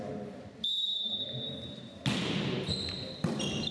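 A referee's whistle is blown once for about a second and a half to start the rally. Then come two sharp volleyball hits, the serve and about a second later the return, each echoing in the sports hall. Sneakers squeak briefly on the hall floor near the end.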